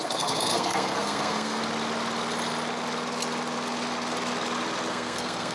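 Gas push mower's small engine just after a pull-start, coming up to speed in the first second and then running steadily. It runs on a newly replaced carburetor gasket, the fix for its stalling, black smoke and hard starting.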